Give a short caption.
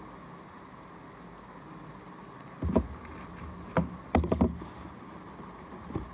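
Hands handling and opening a cardboard toy box: scattered knocks, taps and scrapes of the cardboard.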